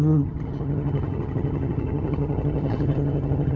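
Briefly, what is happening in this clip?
Motorcycle engine running steadily under way, a dense low rumble.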